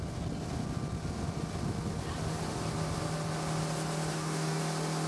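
Motorboat engine running under way, with wind buffeting the microphone; a steady engine hum comes up about two and a half seconds in.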